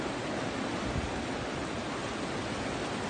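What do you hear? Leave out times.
Steady rushing of a muddy river in flood, a continuous deep rush of fast water.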